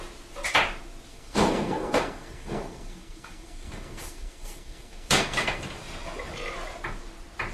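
Busy commercial kitchen clatter: irregular knocks and clanks of pots, pans and utensils on steel counters, about one a second, over a steady low hum.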